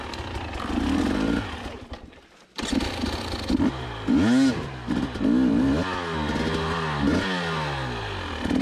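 Husqvarna enduro dirt bike engine running with repeated throttle blips, the revs rising and falling each time. About two seconds in the sound sags away almost to nothing, then comes back abruptly and the blips go on.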